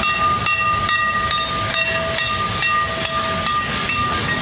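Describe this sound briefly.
Steam locomotive hauling a passenger train: chuffing exhaust, steam hiss and wheel clatter as it runs past.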